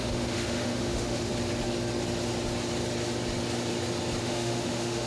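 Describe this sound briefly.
A steady mechanical hum, several fixed tones at once, over an even hiss, with a few faint clicks.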